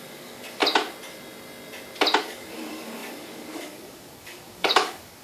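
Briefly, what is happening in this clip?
Stylus tapping and clicking on a small pen tablet to pick characters from an on-screen menu.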